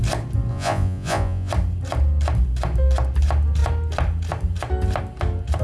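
Chef's knife slicing a Japanese green onion into thin rings on a bamboo cutting board: a steady run of sharp taps of the blade on the board, about two to three a second, getting a little quicker in the second half.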